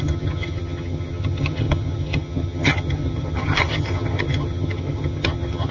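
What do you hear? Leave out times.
Handling noise from a multimeter and its test leads being set up for a voltage check: a few scattered small clicks and taps over a steady low hum.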